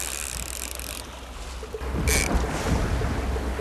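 Wind buffeting the microphone aboard a boat on choppy open water, with a low rumble that grows louder about halfway through. A single sharp click comes just before the end.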